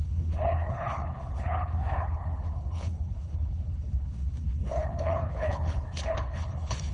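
A dog vocalizing faintly in two runs of about two seconds each, over a steady low rumble.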